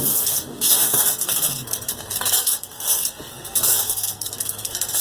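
A small metal blade notching polymer clay on an aluminium-foil-covered work surface: irregular light clicks and taps with crinkling of the foil.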